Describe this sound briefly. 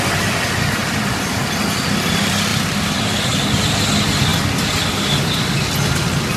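Steady, loud rumble of road traffic, with no distinct events.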